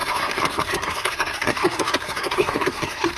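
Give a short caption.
Water sloshing and splashing in a bucket as a Dyson cordless vacuum filter is swished and plunged in it to wash the dirt out of it.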